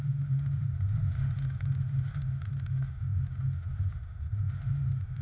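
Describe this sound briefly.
Strong wind buffeting a GoPro Hero3's microphone.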